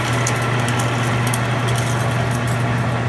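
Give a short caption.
Holbrook lathe running with a steady low hum while a large twist drill bores into a spinning metal workpiece under coolant.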